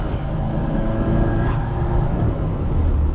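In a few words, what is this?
car engine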